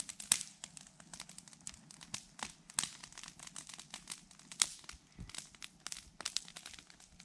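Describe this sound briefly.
Wood campfire crackling.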